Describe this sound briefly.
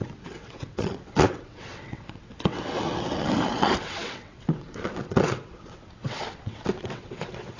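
Scissors slitting the packing tape on a cardboard box while hands handle it.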